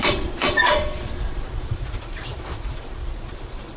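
Three sharp metallic clicks in the first second, the last ringing briefly, as parts of an old fuse and breaker panel are touched and handled, then a faint low rumble.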